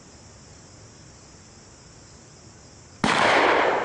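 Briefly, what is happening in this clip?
A Webley Mk VI revolver, its cylinder shaved for .45 Auto Rim, firing a string of single shots of lead semi-wadcutter handloads.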